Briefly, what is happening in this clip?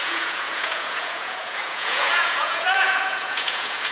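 Ice hockey rink sound: skates scraping on the ice and spectators' voices over a steady arena hiss.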